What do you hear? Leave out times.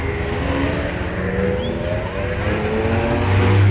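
Ferrari engines as the cars drive slowly past one after another.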